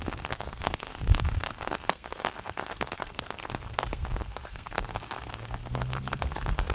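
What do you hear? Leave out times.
Rain pattering close by: a dense, irregular scatter of small ticks.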